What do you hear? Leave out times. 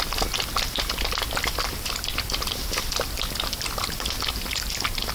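Several South American coatis lapping water from a shallow basin.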